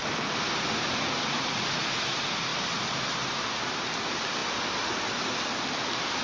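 Downpour of rain on wet paving stones and a street: a loud, steady, dense hiss of splashing drops.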